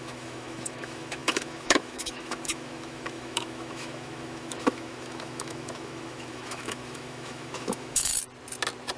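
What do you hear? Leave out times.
Scattered light clicks, taps and clinks of hand tools and wood being handled on a workbench.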